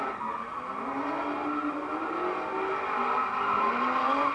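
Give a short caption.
Cars swinging donuts on asphalt: engines rev up and down over and over as the tyres screech and smoke without a break.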